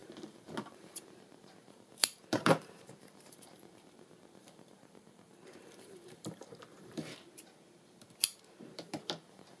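Double-sided craft tape pulled off its roll and snipped with scissors while a paper oval is handled on a wooden table: a string of short, sharp snips, crackles and clicks, loudest about two to three seconds in and again near the end.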